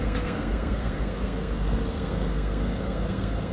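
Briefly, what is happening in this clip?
Diesel engine of a Volvo EC210DL crawler excavator running under load while it digs, its note shifting as the work changes, over a deep, steady low rumble.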